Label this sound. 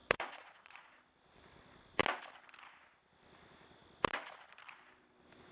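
revolver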